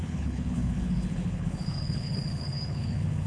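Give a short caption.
Hong Kong double-decker electric tram running on its rails, heard from on board: a steady low rumble and hum from the wheels and motor, with a thin high squeal coming and going.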